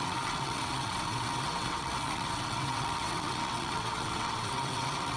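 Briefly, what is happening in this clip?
Commercial in-store coffee grinder running, grinding whole beans into a paper bag.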